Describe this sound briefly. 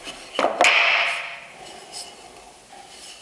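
A marking knife scratching along a wooden board.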